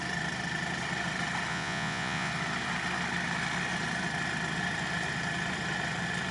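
Engine of a modified UAZ-469 off-roader idling steadily, with a thin steady whine over the engine note, while the truck sits bogged in swamp mud.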